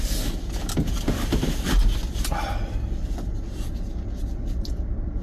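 Paper tissue rustling as it is pulled out and handled, with one thump about two seconds in, over a steady low hum.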